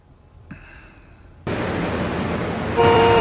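Street traffic noise that starts abruptly about halfway through as a steady rush, with a car horn sounding once for about half a second near the end.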